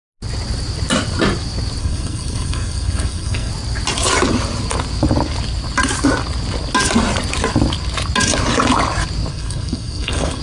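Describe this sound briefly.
A utensil stirring and knocking in a large aluminium pot of boiling chicken.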